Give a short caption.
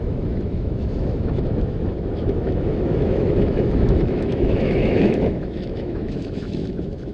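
Wind buffeting the microphone over the rumble of longboard wheels rolling on an asphalt path during a downhill run.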